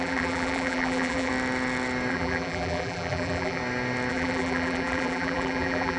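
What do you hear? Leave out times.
Electric motor and propeller of a small radio-controlled model plane, heard from a camera on board in flight: a steady whine whose pitch holds nearly constant, with air rushing past.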